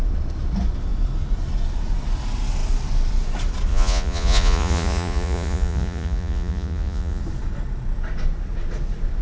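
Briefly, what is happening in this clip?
Car being driven in city traffic: a steady low rumble of engine and road noise.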